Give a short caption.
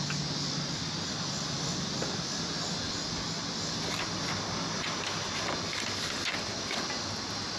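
Metal hardware clinking as a steel U-bolt and step bracket are fitted around a boat trailer tongue.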